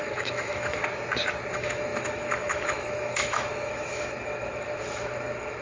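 Computer keyboard keys being typed, a quick run of light taps for about three and a half seconds, then two louder clicks close together near three and a half seconds in.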